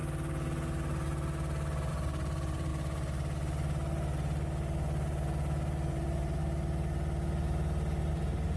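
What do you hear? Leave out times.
Truck engine running steadily to drive the hydraulics of a truck-mounted loader crane working a slab grab.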